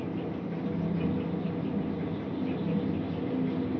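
Chicago 'L' elevated train on the Brown Line track, heard as vibration of a window pane picked up by a contact microphone. It is a steady rumble with a low hum running through it.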